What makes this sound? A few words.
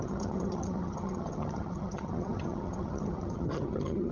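clicks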